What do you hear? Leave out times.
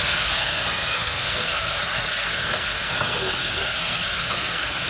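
Vegetables frying in a stainless-steel pan, a steady hissing sizzle, with a wooden spoon stirring through them.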